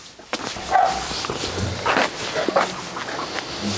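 A dog barking a few times, in short separate barks.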